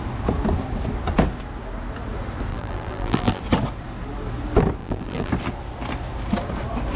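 Folding pocket knife slitting packing tape on a cardboard box, with scattered clicks and scrapes of the knife and cardboard. Near the end the cardboard flaps are pulled open with a longer scrape. A steady low hum runs underneath.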